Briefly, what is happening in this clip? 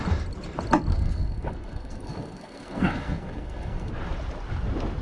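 Wind buffeting the microphone as a low rumble, with scattered knocks and water noise from a small boat rocking in choppy water.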